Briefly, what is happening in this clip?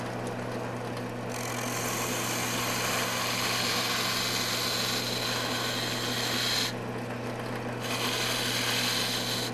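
Wood lathe motor running steadily while a turning chisel cuts the spinning finial, shaping its ball.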